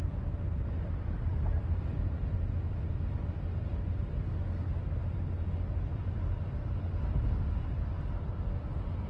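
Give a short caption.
Steady low rumble of a vehicle on the move, unchanging throughout.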